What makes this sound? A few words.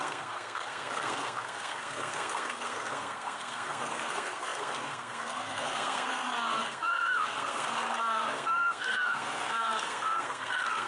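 penguin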